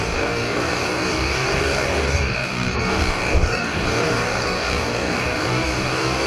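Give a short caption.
Briggs & Stratton flathead single-cylinder engine of a limited modified dirt kart running hard at racing speed, its pitch falling and rising again and again as the kart goes through the turns and down the straights.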